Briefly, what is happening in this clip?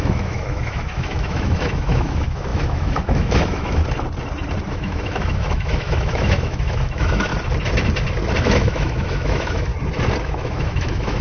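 Road noise inside a vehicle driving over a corrugated gravel road: a steady low rumble of tyres and suspension, with frequent short rattles and knocks.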